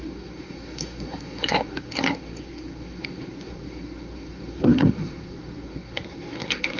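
Ice cubes in a glass mug clicking and cracking as bourbon whiskey is poured over them, with one sharp knock about four and a half seconds in and a few lighter clicks after. A faint steady hum runs underneath.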